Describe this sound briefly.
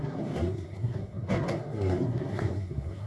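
A steady low machine hum.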